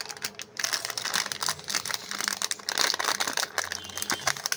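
Plastic chocolate-bar wrapper crinkling and crackling as it is handled and pulled open, the crackles growing dense about half a second in.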